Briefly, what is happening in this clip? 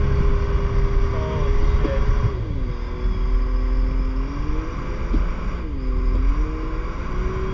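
Motorboat engine running under way while towing a parasail, a steady low rumble with a held engine note.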